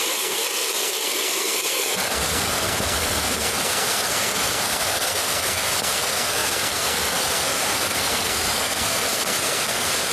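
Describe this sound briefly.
Waterfall pouring into a rock pool, a steady rushing of falling water.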